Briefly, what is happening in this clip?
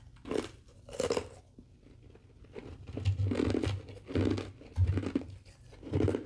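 Close-miked chewing of powdery carbonated ice: rapid, crisp crunches in runs.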